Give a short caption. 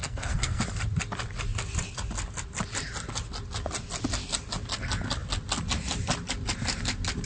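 Footsteps crunching in thin fresh snow.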